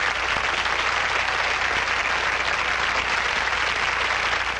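Studio audience applauding steadily, cutting off sharply near the end.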